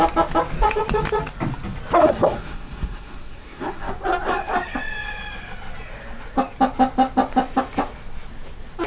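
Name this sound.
chicken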